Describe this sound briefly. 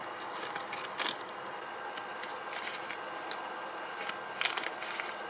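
An airbrush hisses steadily while spraying gold paint onto a scale model car body, with a steady hum under the hiss.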